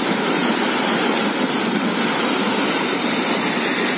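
Floodwater rushing steadily out through a dam's open sluice gates and churning in the spillway channel below.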